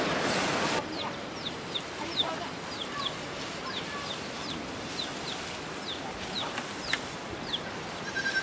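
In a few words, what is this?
chicken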